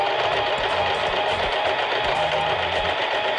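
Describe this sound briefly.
Janome 2222 portable sewing machine running steadily at speed, stitching a decorative stitch pattern through fabric.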